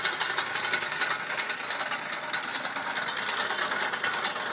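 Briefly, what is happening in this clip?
Tractor engine running steadily while driving a rear-mounted twin post-hole auger through its gearbox, with a mechanical rattle, as the augers bore into the soil.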